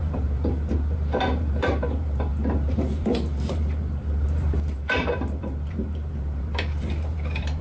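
Camshaft being worked into the engine block's cam bearings, giving several light metallic clicks and knocks, the loudest about five seconds in. A steady low hum runs underneath.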